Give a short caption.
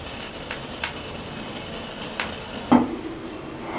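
Irregular sharp clicks and light knocks, about a dozen, over a faint room background: small hard objects tapping and clinking in a kitchen.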